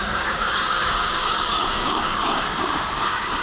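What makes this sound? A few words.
ice auger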